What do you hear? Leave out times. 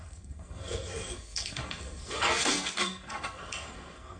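Two people eating spicy chicken soup: breathy slurps from spoons.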